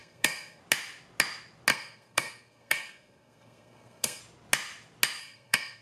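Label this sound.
hammer on anvil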